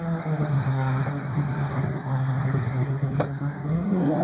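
Yamaha Exciter jet boat's engine running steadily, its pitch easing down slightly about half a second in and then revving up near the end, over a steady hiss of water and wind. A single sharp click about three and a half seconds in.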